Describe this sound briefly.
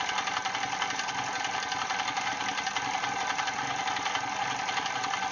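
Pre-war Mamod Minor 1 toy steam engine running steadily and smoothly: a fast, even chuffing with a constant steam hiss.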